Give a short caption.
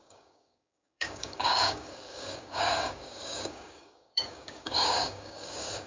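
Close-miked eating of chili-hot instant noodles with meatballs.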